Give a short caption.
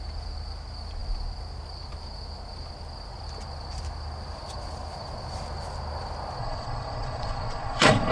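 Steady high-pitched chirring of night insects outdoors.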